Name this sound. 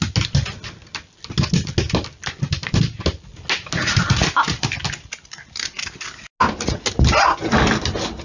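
puppy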